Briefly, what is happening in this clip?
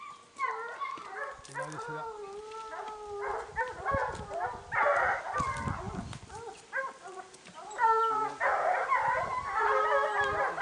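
A pack of boar hounds baying in chorus, many overlapping voices, the sign of dogs on a wild boar's trail.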